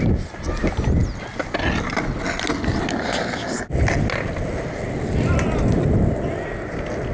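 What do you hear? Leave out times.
Skateboard wheels rolling over asphalt and concrete, with repeated sharp clacks and knocks as boards hit the ground.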